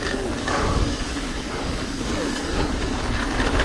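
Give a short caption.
Mountain bike rolling fast on a dry dirt trail: knobby tyres crunching and rattling over the packed dirt, with wind rumbling on the camera microphone.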